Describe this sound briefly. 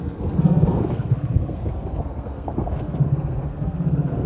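Wind buffeting the microphone aboard a fishing boat at sea, over a steady low rumble from the boat's engine and water washing against the hull.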